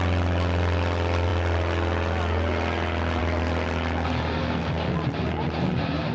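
Aerobatic biplane's piston engine and propeller droning in flight, a steady pitch that turns uneven and wavering in the last few seconds.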